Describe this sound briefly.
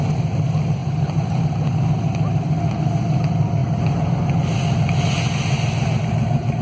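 Steady low engine rumble of classic cars driving slowly past.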